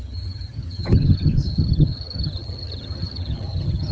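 A continuous high-pitched chirring trill, like a cricket or bush-cricket, runs throughout. From about a second in, irregular low rumbling gusts of wind buffet the microphone and are the loudest sound.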